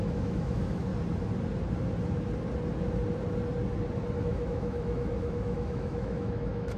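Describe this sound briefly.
Car wash dryer blowers running, heard from inside the car's cabin.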